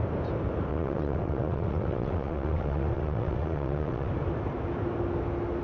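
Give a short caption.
Boeing 747-8's four GEnx-2B jet engines running with a steady roar and a faint held hum as the airliner rolls out after landing.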